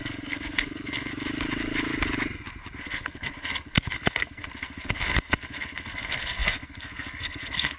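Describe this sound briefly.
Dirt bike engine running under changing throttle while riding over rough ground, the note rising and falling.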